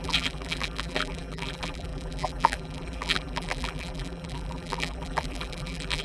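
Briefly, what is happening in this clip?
Bicycle riding down a road.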